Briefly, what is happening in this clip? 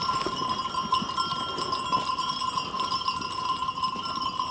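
Many sheep bells ringing and jingling without pause from a flock of sheep moving and grazing.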